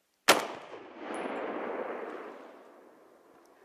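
A single hunting rifle shot about half a second in, followed by a long rolling echo off the valley sides that swells about a second later and dies away over the next two seconds.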